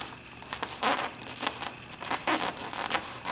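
A string of short rustling scuffs on a hard floor, about one or two a second: nylon clothing rustling and sneakers scuffing.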